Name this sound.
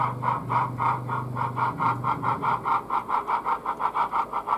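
model locomotive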